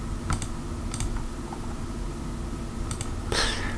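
A few faint, scattered clicks of a computer keyboard and mouse in a near-silent room.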